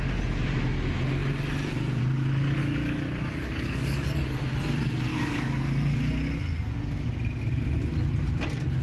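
Steady hum of motor traffic, with vehicle engines running close by, and one short click near the end.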